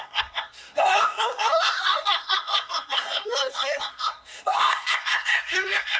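A woman laughing hard, in quick high-pitched repeated pulses, with a brief break about half a second in.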